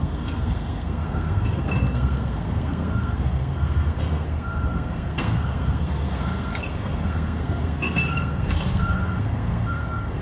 Northwest Berkeley, Berkeley, CA, USA - Berkeley - recycling center
recycling center ambience ..... beer bottles recycling worth of $10.46
21 May 2014, ~13:00